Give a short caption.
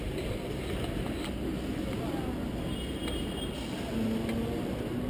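Hong Kong double-decker tram running along its street track. A steady low rumble of wheels on rails and the rattling car body, heard from inside the tram.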